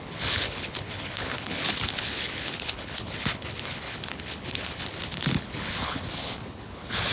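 A gloved hand rustling through moss and pine needles while picking mushrooms, with scattered sharp clicks and crinkling.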